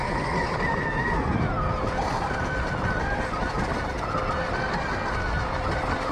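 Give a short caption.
Stark Varg electric dirt bike's motor whining, its pitch rising and falling as the throttle is opened and closed. Underneath runs a constant rough rumble and rattle from the bike and tyres on a rutted dirt trail.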